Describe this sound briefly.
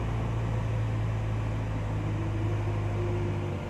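Light single-engine aircraft's engine and propeller droning steadily, heard inside the cabin.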